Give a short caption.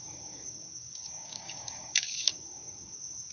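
Small .22 cartridges clicking as they are dropped one by one into a Marlin Model 60 rifle's tube magazine.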